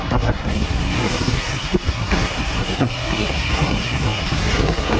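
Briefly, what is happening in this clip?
Wind buffeting the helmet-mounted microphone as a Propain Tyee mountain bike rolls down a dirt trail, its tyres rumbling over the ground.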